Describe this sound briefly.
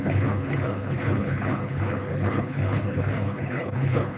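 Whirlpool FCSR90425 front-loading washing machine turning its drum at low speed to spread the laundry evenly, balancing the load before a 1000 rpm spin. It makes a steady motor hum over the tumbling of the wash.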